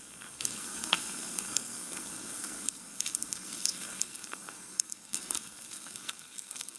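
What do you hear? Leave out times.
Small metal spoon stirring ketchup sauce in a miniature saucepan, with scattered light clinks and scrapes against the pan.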